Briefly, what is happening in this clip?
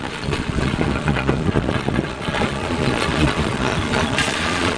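South Australian Railways T class 4-8-0 steam locomotive No. 251 and its passenger carriages passing close by, a loud continuous rumble with a dense, irregular clatter of wheels and running gear on the rails.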